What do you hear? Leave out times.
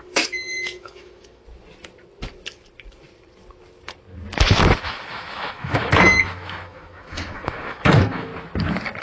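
Microwave oven running with a steady hum and a few loud knocks.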